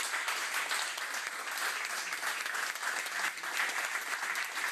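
Spectators applauding: dense, continuous clapping.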